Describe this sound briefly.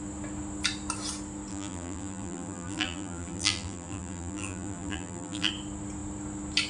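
Chopsticks and a spoon tapping and clinking against bowls and plates while eating.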